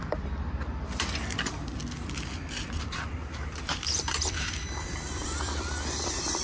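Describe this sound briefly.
Electric RC monster truck (Traxxas TRX-4MT with an Injora Purple motor and 40.3:1 reduction) driving off over concrete: faint motor and gear whine.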